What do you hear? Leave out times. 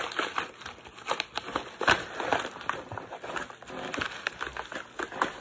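Kraft-paper mailer crinkling and rustling as it is handled and foam packing is pulled out of it, with irregular crackles throughout.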